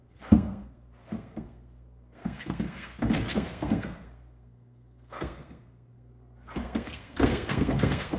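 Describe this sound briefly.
Two Doberman pinschers play-wrestling on a tile floor: scuffling, claws scrabbling on the tile and bumps of bodies, in irregular bursts with short lulls between.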